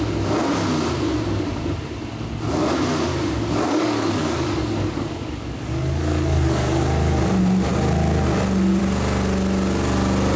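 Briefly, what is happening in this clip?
Pontiac 455 V8 running on an engine dynamometer and revving under load in power pulls.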